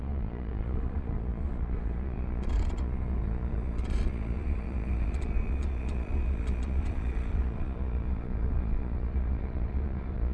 Power Station of Art, Shanghai - The top floor of the museum
Standing on the top floor of the museum platform, Construction site sounds, There are many boats traveling the river by, Binaural recording, Zoom H6+ Soundman OKM II
Shanghai, China, 2 December 2013